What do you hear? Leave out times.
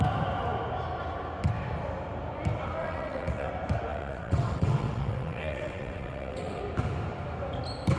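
A volleyball being struck and bouncing on a hardwood gym floor: a string of sharp knocks with echo in a large hall, mixed with players' short shouted calls.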